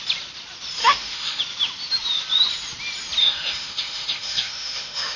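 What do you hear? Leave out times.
Birds chirping, with many short high calls and quick falling notes repeating and overlapping.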